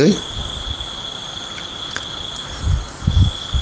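A steady high-pitched trill runs on unbroken through a pause in a voice, dipping briefly about three seconds in. The voice's last word ends just after the start, and a few soft low sounds come near the end.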